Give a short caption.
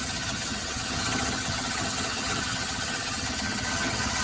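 Electric belt sander running steadily, its motor humming under the hissing grind of the abrasive belt on a wooden oak axe handle.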